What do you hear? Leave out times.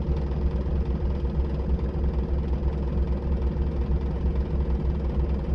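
Optare Solo SR bus's diesel engine heard from inside the rear of the saloon, running with a steady hum.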